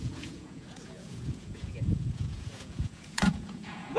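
An air-pressure potato gun firing once, a single sharp pop about three and a half seconds in, after faint low handling noise.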